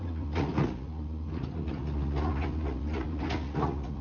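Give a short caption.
Komatsu hydraulic excavator's diesel engine running steadily under digging load, with repeated short clanks and knocks from the bucket and arm working in water, mud and rock.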